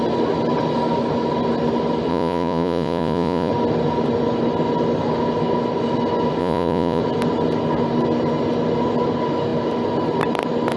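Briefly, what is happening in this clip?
Steady cabin noise of an Embraer 195 jet taxiing, its twin turbofan engines humming with several held tones.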